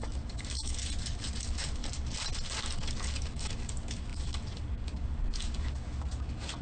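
Foil wrapper of a Panini Select trading card pack torn open and crinkled by hand, an irregular crackle that is densest in the first half and comes again briefly near the end.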